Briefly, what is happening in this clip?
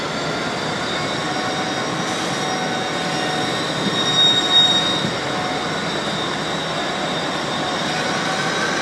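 Diesel-hauled train with Mk3 coaches, heard from an open coach window: a steady running hum with a high tone.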